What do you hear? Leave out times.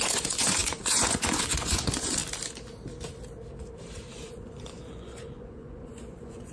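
Foil wrapper of a Bowman Platinum baseball card pack crinkling and tearing as it is ripped open by hand.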